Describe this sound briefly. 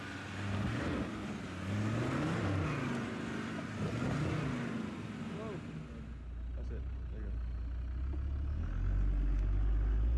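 Land Rover turbo-diesel 4x4 engine revving hard in repeated bursts as it claws up a steep muddy slope, the revs climbing and dropping again and again.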